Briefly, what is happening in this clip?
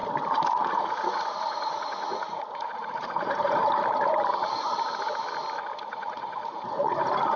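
Scuba diver breathing through a regulator.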